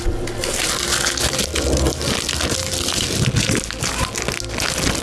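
Foil-lined wrapper of a pack of butter cream crackers crinkling as it is handled and torn open, a quick, continuous run of crackles and rustles.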